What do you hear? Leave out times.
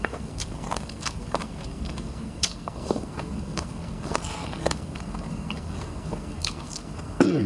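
Close-up chewing and crunching of a mouthful of spicy salad with crispy squid tentacles: many small, sharp crackles.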